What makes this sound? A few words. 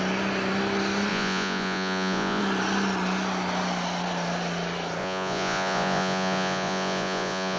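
tractor engine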